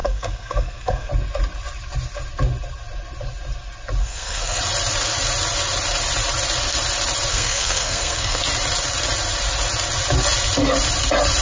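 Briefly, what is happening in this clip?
Chopped onion, ginger-garlic paste and green chili sizzling in hot oil in a non-stick frying pan, stirred with a spatula that knocks and scrapes against the pan.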